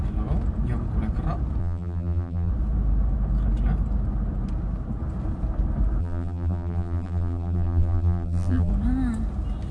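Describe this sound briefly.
Steady low rumble of a car on the move, heard from inside the cabin.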